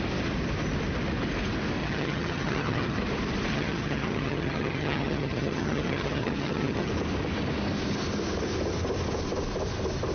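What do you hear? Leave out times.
Loaded freight cars of a manifest train rolling past, steel wheels clacking steadily over the rail joints under a loud rumble.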